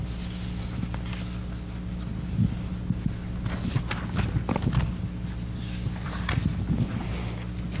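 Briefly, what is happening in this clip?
Room tone: a steady low electrical hum with scattered faint clicks and rustles.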